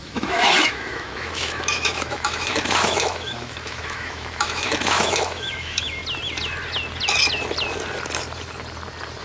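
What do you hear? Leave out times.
Metal ladle stirring chicken pieces in an aluminium cooking pot, with scraping and light clinks against the pot and its lid. Crows caw a few times.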